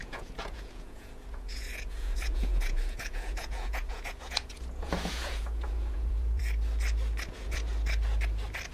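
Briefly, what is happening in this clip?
Dressmaking scissors cutting fabric along the edge of a quilted foam mat: a run of quick blade snips and clicks with fabric rustling in between.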